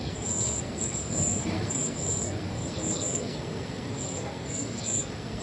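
Wren nestlings begging inside the nest: a steady string of short, very high cheeps, two or three a second, some sliding down in pitch.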